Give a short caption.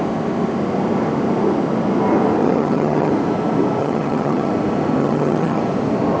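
A New York City Subway 1 train running on the rails: a steady rumble of wheels on track.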